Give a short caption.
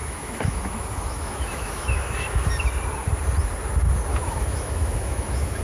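Outdoor ambience: a steady high-pitched insect drone.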